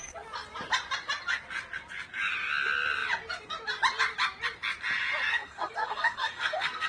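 A woman laughing in many short, quick bursts.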